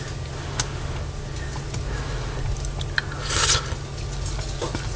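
Someone eating hot soup: small clicks of a spoon against a bowl and one short breathy sound about three and a half seconds in, over a steady low hum.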